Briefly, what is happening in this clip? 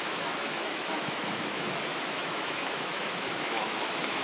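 Steady outdoor background hiss with no distinct source.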